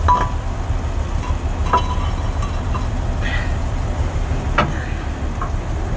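Steel cylinder liner clinking against the cast engine block as it is lowered into the bore and seated, with a short ringing clink at the start and single light clicks about one and a half and four and a half seconds in. A steady low machine hum runs underneath.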